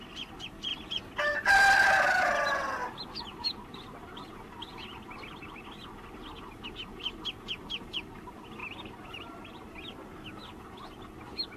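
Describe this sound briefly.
Newly hatched ducklings peeping: many short, high chirps.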